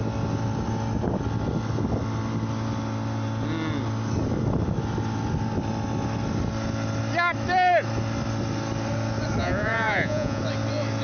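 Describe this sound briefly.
Motorboat engine running steadily at cruising speed, with water rushing past the open wooden hull.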